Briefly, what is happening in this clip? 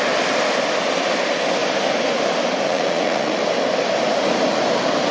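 Ocean surf breaking and washing up the shore: a steady, even rush of noise in which no single wave stands out.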